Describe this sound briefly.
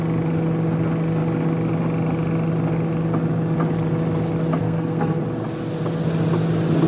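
Large industrial carpet-processing machine running with a steady hum.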